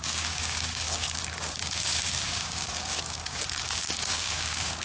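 Fried-chicken-textured slime crackling and tearing as hands stretch and squeeze it: a steady run of fine crackles, over a low hum.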